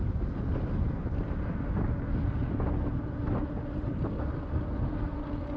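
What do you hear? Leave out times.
Wind buffeting the microphone of an action camera on a moving bicycle, a steady low rumble.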